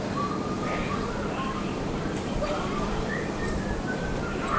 Rue du Four Becard, Saint-Denis, France - Rue du Four Becard
This recording is one of a series of recording, mapping the changing soundscape around St Denis (Recorded with the on-board microphones of a Tascam DR-40).